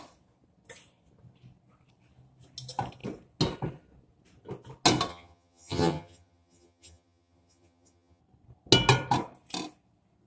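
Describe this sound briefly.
Clinks and knocks of a metal frying pan and utensils on a gas stove grate, about a dozen separate clatters with quiet gaps between them.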